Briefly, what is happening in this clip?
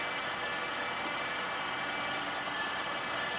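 Cabbage harvesting machine running steadily, its engine and belt conveyors giving a continuous hum with steady high tones.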